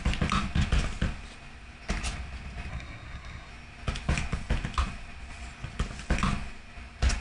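Typing on a computer keyboard: keystroke clicks in short irregular runs with brief pauses between them.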